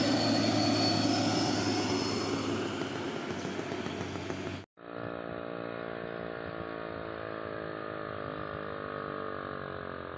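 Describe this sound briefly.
A Hino tanker truck's diesel engine passes close by, loud and noisy.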